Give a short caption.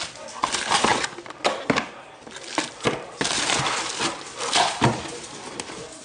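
A cardboard takeout lunch box being opened by hand, with paper wrapping rustling and a plastic food container being handled: irregular crinkling and crackling with many small clicks and knocks.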